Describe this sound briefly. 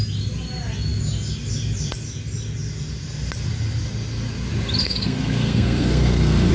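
Songbirds chirping in quick falling notes.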